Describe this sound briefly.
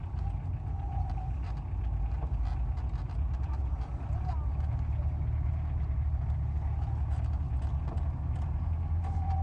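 A jeep's engine running and its tyres on a dirt track, heard from on board as a steady low rumble.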